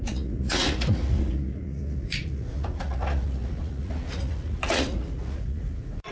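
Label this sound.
metal parts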